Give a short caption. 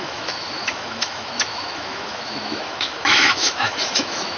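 A man eating a whole roasted bird with his hands.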